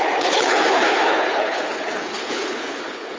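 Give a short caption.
Squash ball smacking off racket and court walls.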